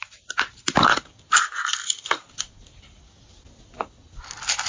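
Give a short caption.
A foil-backed plastic packet of sequins being crinkled and torn open by hand, with scattered sharp clicks and taps from small containers being handled, in short bursts with quiet gaps between.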